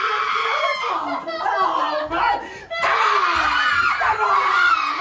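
Several people screaming loudly in staged horror-scene terror, the screams overlapping. There is a short break about halfway through, then the screaming starts again.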